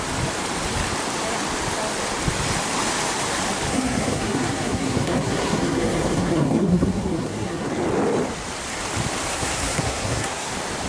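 Mediterranean surf washing over a rocky shoreline, mixed with wind buffeting the microphone in gusts.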